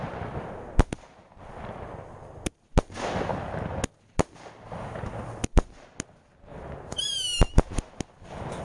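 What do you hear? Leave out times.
Aerial firework cake firing: a quick run of sharp bangs as shells burst overhead.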